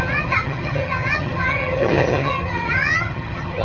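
A young child talking in a high, lively voice over the steady low rumble of a moving train carriage.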